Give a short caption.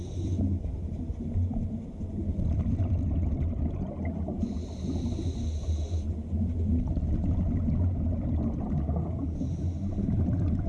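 Scuba diver breathing through a regulator underwater.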